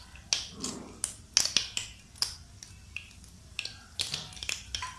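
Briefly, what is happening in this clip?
Mustard seeds popping and crackling in hot mustard oil, with fenugreek seeds added, as the tadka tempering begins.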